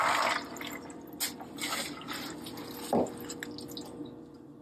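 Chunks of flash-cooked meat splashing into a bowl of ice water and dripping, loudest right at the start with a few smaller splashes after. A sharp knock about three seconds in.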